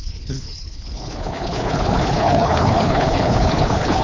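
Thick goat-intestine gravy bubbling at a boil in a kadai over a wood fire, a steady bubbling with small pops that swells in about a second in.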